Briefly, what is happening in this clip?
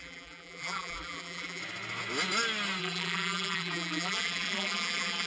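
Small 65cc two-stroke motocross bike engine revving up and down again and again as the rider accelerates, shifts and rolls off, with wind rumble on the chest-mounted camera.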